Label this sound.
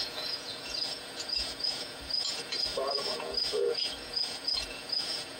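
insects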